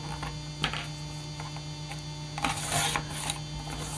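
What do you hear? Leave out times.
Sliding paper trimmer cutting a brown paper envelope.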